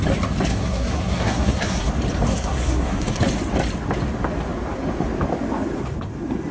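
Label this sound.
tram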